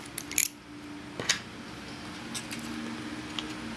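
A few scattered small clicks and ticks as the plastic screw cap is worked off a glass sample vial and a reagent packet is handled, the sharpest about half a second in and again about one and a half seconds in. A faint steady hum runs underneath.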